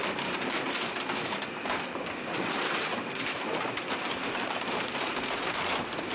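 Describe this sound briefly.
Industrial auger shredder chewing up a wooden cable reel: continuous grinding and crunching, broken by frequent sharp cracks and snaps of splintering wood, over a steady high whine from the machine.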